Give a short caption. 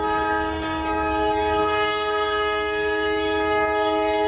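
NSW 421 class diesel locomotive's horn sounding a long multi-note blast, its pitch sliding down as the locomotive passes.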